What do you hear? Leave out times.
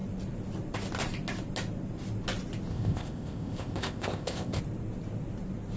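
Tarot deck being shuffled by hand: a run of soft, irregular card clicks and slaps.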